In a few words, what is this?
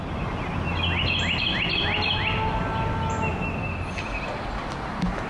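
bird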